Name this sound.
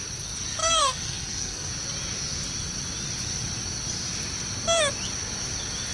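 monkey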